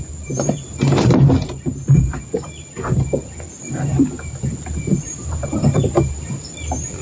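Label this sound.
animal chirping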